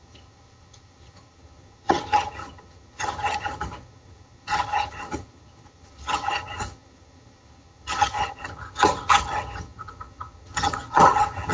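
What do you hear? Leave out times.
Chef's knife slicing peppers and carrot into strips on a wooden cutting board: separate, irregular knife strokes knocking on the board.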